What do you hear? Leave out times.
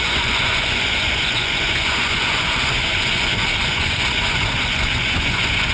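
Jet boat running steadily under way on calm river water: an even engine drone mixed with the constant rush of water along the hull.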